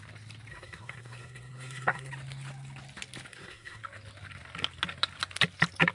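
Chickens clucking: a short call about one and a half seconds in, then a quick run of loud short clucks about four and a half seconds in, over a low steady hum.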